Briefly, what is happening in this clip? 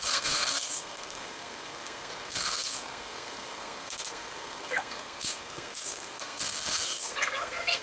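Corded electric impact wrench run in five short bursts, spinning off a car wheel's lug nuts, with a few metallic clicks of nuts and tools being handled in between.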